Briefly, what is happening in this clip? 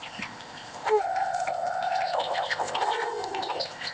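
Bantam hens clucking and calling.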